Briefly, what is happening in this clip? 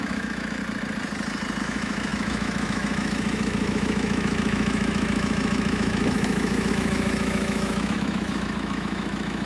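JCB 3CX backhoe loader's four-cylinder diesel engine idling steadily.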